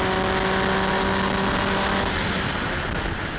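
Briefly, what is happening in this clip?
Locost racing car's engine at full throttle, heard from inside the open cockpit with wind and road noise.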